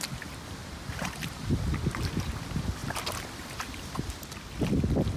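Wet paddy mud and water being scooped and pressed onto a rice-paddy levee with a hand tool during levee plastering (aze-nuri): irregular wet sloshes and scrapes, loudest about four and a half seconds in.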